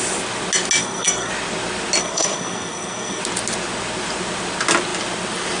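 Smokeless shotgun powder poured from a metal scoop through a plastic funnel, with a brief hiss of pouring. A few sharp clicks of the scoop against the funnel follow about half a second in, then lighter scattered taps and clicks.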